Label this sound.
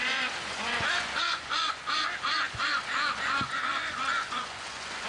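duck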